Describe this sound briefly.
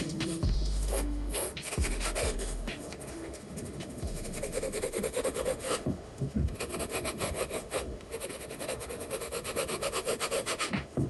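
Pencil scratching on sketchbook paper in quick, short shading strokes that come in irregular runs.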